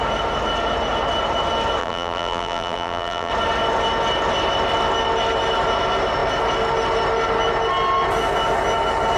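A train passing close by: continuous running noise with several steady tones held throughout, a little louder toward the middle.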